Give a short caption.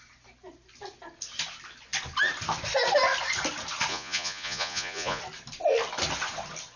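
A baby slapping the water in a plastic baby bathtub, making repeated splashes in bursts with quiet gaps between them. A few short squeals from the baby are mixed in.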